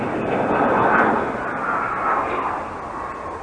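Engine noise of an aircraft passing over, a steady rushing drone that peaks about half a second in and then fades away.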